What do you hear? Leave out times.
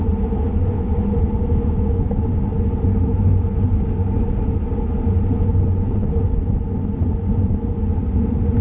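Steady rumble of wind and road noise picked up by a camera riding on a racing bicycle at speed.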